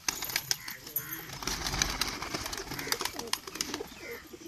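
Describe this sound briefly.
A flock of domestic pigeons cooing continually in low, warbling calls, with bursts of wing flapping as birds leave the loft and flutter about.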